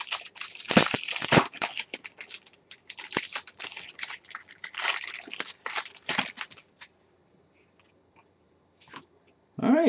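Foil trading-card pack crinkling and tearing as it is opened by hand, a dense crackling rustle that stops about six and a half seconds in, with one brief rustle near the end.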